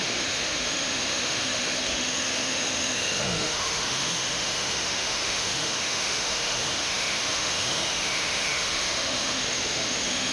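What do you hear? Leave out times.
Two-stroke chainsaw running hard while cutting through a wooden box.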